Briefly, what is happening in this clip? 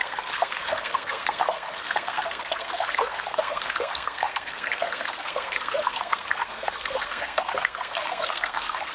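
Water splashing and trickling steadily: a dense, even patter of many small splashes.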